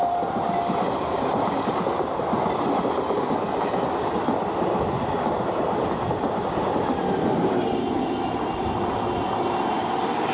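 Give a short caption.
An Indian Railways ICF DEMU (diesel-electric multiple unit) train sounds its horn: one short blast.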